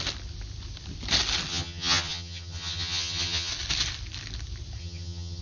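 Clear plastic bag crinkling in bursts as the squishy toy inside it is handled. The crinkling stops about two-thirds of the way through.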